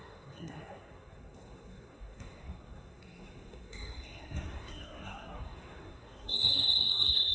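Players' shoes squeaking and a handball bouncing on a sports hall floor, then, about six seconds in, a referee's whistle blows one long, loud blast, calling a travelling (steps) violation.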